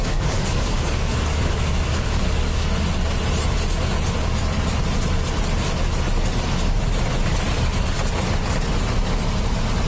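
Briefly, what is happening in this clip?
Steady, loud engine hum and road and wind noise heard from inside a vehicle driving at road speed.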